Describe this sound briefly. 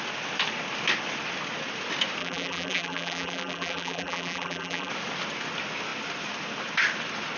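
Heavy rain pouring steadily in a hailstorm.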